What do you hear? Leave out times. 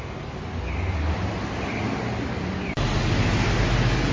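Street traffic noise.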